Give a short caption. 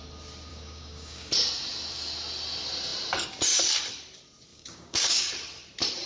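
Cup-sealing machine for yogurt and bubble-tea cups at work: a series of sharp metal clanks and knocks as the press head cycles and the cups and film tray are handled, several with short hissing bursts.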